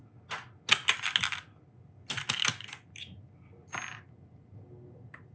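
Small diecast metal kit parts clinking and rattling as they are picked out of a plastic parts box and handled, in several short clusters of sharp clicks.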